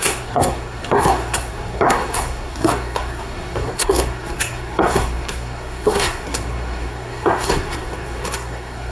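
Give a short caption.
Plastic packaging crinkling and tearing as bacon is unwrapped.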